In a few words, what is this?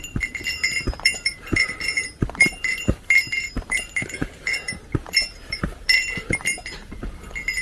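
bell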